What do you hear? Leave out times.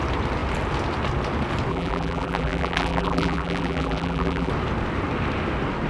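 Rain falling on a rooftop: a faint, steady hiss of rain with many scattered sharp drop ticks.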